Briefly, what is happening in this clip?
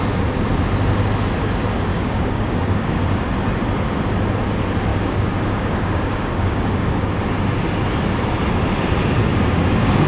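Street traffic: cars driving past on the road below over a steady low hum.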